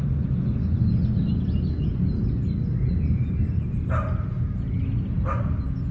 Arona, dogs, birds, cars and plane
Arona, Italy, 22 March 2010. Couple of dogs are barking, several birds singing in background.
PIE, Italia